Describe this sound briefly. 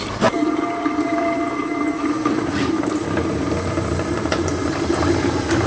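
Fresh water being poured into the radiator filler neck of a Yamaha Kodiak 400 ATV to flush the cooling system.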